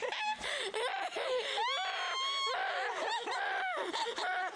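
Two women laughing hysterically, with high-pitched shrieks and squeals that slide up and down in pitch, hardly pausing.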